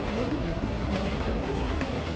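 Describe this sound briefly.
BNSF intermodal freight train, trailers on flatcars, rolling past at speed. The steel wheels keep up a steady loud rumble and clickety-clack over the rail joints.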